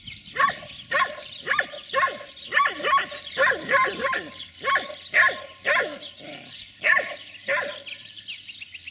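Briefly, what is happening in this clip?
A dog barking repeatedly in quick runs of short barks, with brief pauses between the runs.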